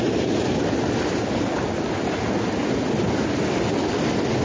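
Sea surf breaking and washing over the rocks: a steady rush of churning water.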